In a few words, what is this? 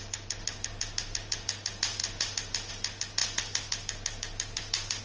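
laser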